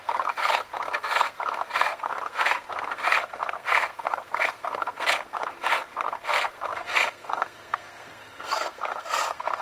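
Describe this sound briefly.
Skew chisel cutting maple on a pole lathe.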